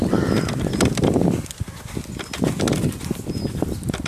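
Horse cantering on a rubber-chip arena surface: a continuous run of dull hoofbeats and thuds as it approaches and goes over a small show jump.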